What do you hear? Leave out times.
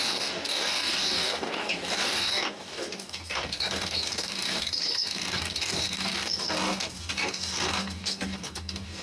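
Sailboat's self-tailing sheet winch being cranked with a winch handle to haul in the sheet, its pawls clicking in a rapid ratchet.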